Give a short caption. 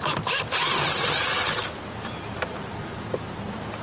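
Cordless drill with a long Torx bit backing out T25 screws from a leaf blower's plastic housing.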